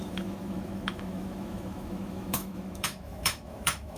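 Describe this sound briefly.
Hand hammer forging red-hot bearing steel on a small steel stump anvil, drawing out a straight razor blade.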